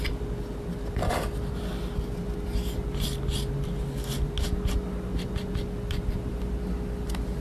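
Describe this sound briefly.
Metal palette knife pushing and spreading thick paint across paper: a run of short, irregular scrapes and soft wet squishes.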